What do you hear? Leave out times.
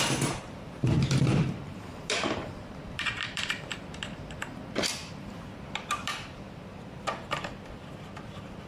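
Clicks, knocks and scraping as the deck plate and frame parts of a Kukirin G3 electric scooter are handled and pressed into place. The sounds come in scattered clicks.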